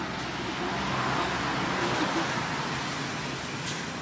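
Road traffic noise from a busy street, with a passing vehicle whose tyre and engine noise swells about a second in and then fades.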